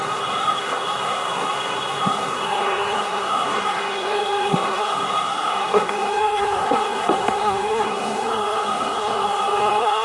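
Small brushed electric motor of an RC model hovercraft whining steadily as it drives the fan, its pitch stepping up slightly about two seconds in. A few faint clicks come through about halfway.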